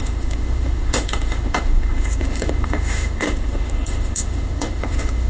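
Metal spoon and fork clinking and scraping on a ceramic plate while picking apart fish, a string of sharp clinks with the loudest about three seconds in. A low steady hum runs underneath and stops near the end.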